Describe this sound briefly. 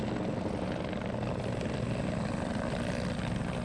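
Several military helicopters, including a Bell 412EP and Hughes 500D light helicopters, flying overhead with a steady, continuous rotor beat and engine noise. The pitch drops slightly in the later part as they pass.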